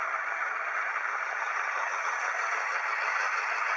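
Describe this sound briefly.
Steady rolling noise of an OO-gauge model railway wagon running along the track, heard from on board the moving wagon, an even hum without distinct clicks.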